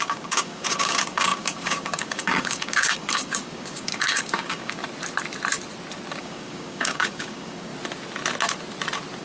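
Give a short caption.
Handwork on a plastic-bottle pinwheel: irregular sharp clicks of pliers working wire, mixed with crinkling of the thin plastic bottle blades.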